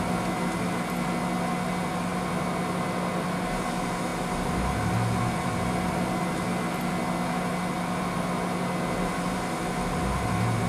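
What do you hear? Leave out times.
Milling machine spindle running steadily with a constant hum while a drill is fed into steel spacer blocks, with a few faint knocks along the way.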